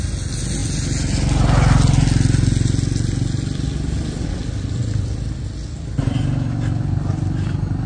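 A small motorcycle engine running, growing louder to a peak about one and a half seconds in and then fading, as if riding past close by. The sound changes abruptly later on.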